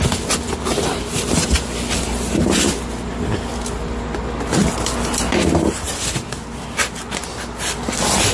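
Cardboard boxes being handled and a cardboard box opened by hand: rustling and scraping of cardboard, with a few louder knocks about two and a half, four and a half and five and a half seconds in.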